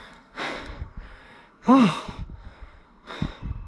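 A runner breathing hard: separate heavy breaths about a second apart, one voiced as a short "haa" that rises and falls in pitch about two seconds in.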